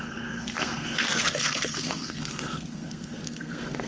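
Water splashing and dripping as a hooked crappie is scooped into a landing net and lifted out of the water, the splashes bunched in the first two seconds, over a steady low hum.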